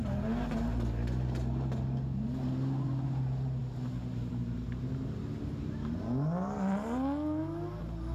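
Modified Toyota Chaser's engine revving as the car pulls away, its pitch climbing in surges with a steady stretch between them. The loudest, longest rise comes about six to seven seconds in, with a few sharp clicks near the start.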